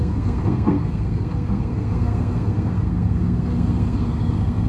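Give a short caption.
Diesel engine of a Hidromek HMK230 crawler excavator running steadily as it dumps soil into a dump truck and swings back to dig, with a few short knocks from the work.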